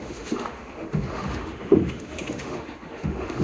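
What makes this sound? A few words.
water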